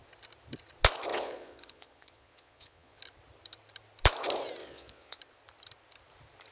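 Two shots from a stock Glock 20SF pistol in 10mm Auto, about three seconds apart, each trailing off in a short echo.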